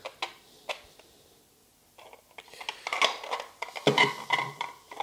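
Hard 3D-printed plastic mould pieces being handled: a few light clicks, then a longer run of clattering and scraping as the four quarter sections are fitted together into a cylinder.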